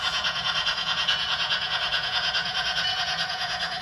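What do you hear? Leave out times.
Bachmann On30 model steam locomotive running along the track with its train, making a steady, fast, rhythmic rasping.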